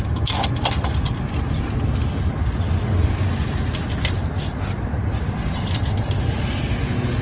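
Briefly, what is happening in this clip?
Steel chain links clicking and scraping as the chain is handled around a car's catalytic converter.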